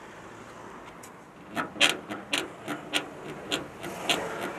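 Rear fender of a 1941 Ford pickup squeaking against the body at the panel gap: a run of short chirps, about three a second, starting about one and a half seconds in. This is the chirruping squeak being tracked down.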